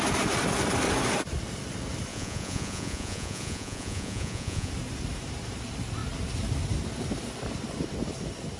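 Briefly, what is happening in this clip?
Riding lawn mower engine running steadily while cutting grass.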